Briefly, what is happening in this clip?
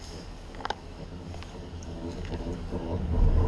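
Ride noise on a moving bubble chairlift: a few sharp clicks.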